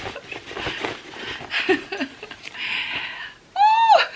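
Fabric rustling as a boucle canvas tote is pulled out of a black textile dust bag, with a few soft laughs. About four seconds in comes a woman's loud, high excited squeal that rises and falls.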